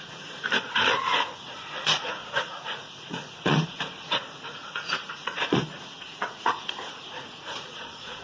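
A German Shepherd's paws and claws tapping and knocking against a mirror and its wooden cabinet as it paws at its reflection: irregular short clicks and a few duller thumps, the loudest about one, two and four seconds in.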